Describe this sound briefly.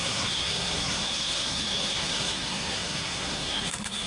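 Steady outdoor background noise: a low hum under a thin, steady high whine, with four brief faint clicks.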